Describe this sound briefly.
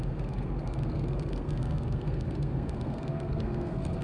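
Steady low rumble of a car being driven, with road and engine noise heard from inside the cabin.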